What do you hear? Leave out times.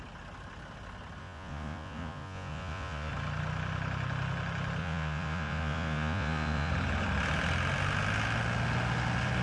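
Ford 3610 tractor's three-cylinder diesel engine revving up and labouring under heavy load, straining to drag a loaded sugarcane trolley through soft mud.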